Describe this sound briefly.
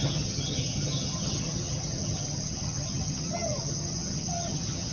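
Insects trilling steadily in a high, even chorus over a low background rumble.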